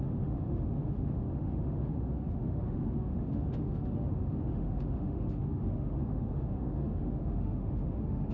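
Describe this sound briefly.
Steady roar inside the cabin of an Airbus A220 in flight: its Pratt & Whitney PW1500G geared turbofan engines running and the rush of air over the fuselage, heard from a seat over the wing.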